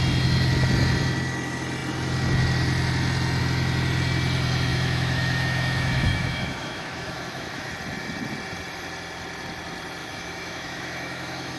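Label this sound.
tractor engine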